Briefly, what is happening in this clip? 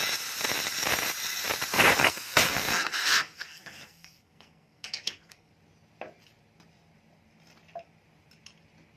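Gas cutting torch hissing steadily as it cuts through the steel of a perforated exhaust baffle tube, throwing sparks.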